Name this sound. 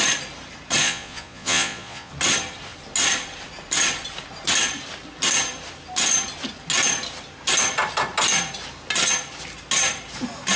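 metal clink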